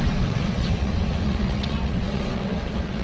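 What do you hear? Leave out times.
Steady low rumble with a held hum, with a few faint clicks over it.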